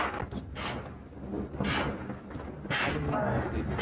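Air-operated diaphragm pump running on compressed air as it transfers fuel, with a hissing puff of exhaust air about once a second on each stroke. A short spoken word comes near the end.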